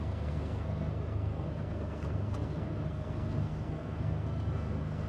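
A small engine on a boat running steadily: a constant low hum with no change in speed.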